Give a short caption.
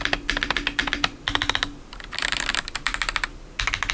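Rakk Sinag98 mechanical keyboard in a polycarbonate case with Akko ASA Clear keycaps being typed on.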